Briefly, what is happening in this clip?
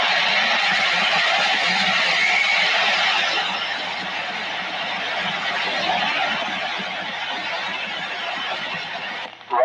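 CB radio speaker putting out a burst of loud static from a weak, fading long-distance AM signal on channel 17, with a faint voice buried in the hiss.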